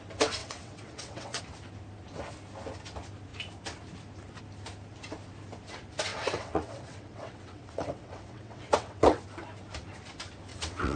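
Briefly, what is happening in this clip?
Leonberger puppy playing on a laminate floor: scattered clicks and knocks of claws and paws, with a few louder scuffling bursts as it tussles with a plush toy.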